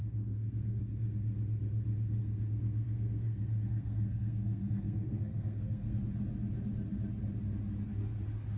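Ford 4.6 two-valve SOHC V8 with aftermarket camshafts, idling loudly through long-tube headers and a Flowmaster 40 exhaust, with a steady low rumble and a slight rhythmic ripple. The sound is echoing in a garage.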